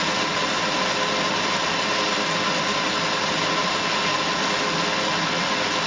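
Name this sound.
blender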